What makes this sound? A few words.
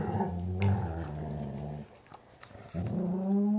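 dog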